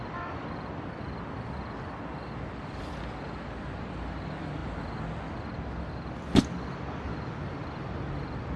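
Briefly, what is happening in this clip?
Steady outdoor street ambience with distant traffic.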